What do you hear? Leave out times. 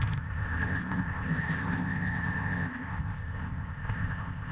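Snowmobile engine revving up and down over and over as the throttle is worked.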